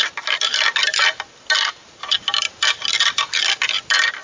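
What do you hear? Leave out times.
A pair of deer antlers being rattled together.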